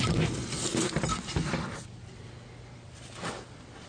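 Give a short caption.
A sheet of ice being cracked loose and lifted off a tractor seat.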